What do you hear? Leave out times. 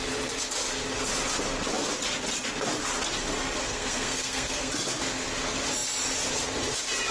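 Sheet-metal cutting machine running with a continuous mechanical rattle and clatter over a steady motor hum, as stainless steel sheet is cut.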